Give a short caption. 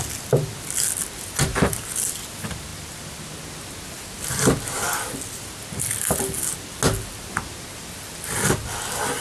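Chef's knife cutting zander fillet into portions on a wooden cutting board.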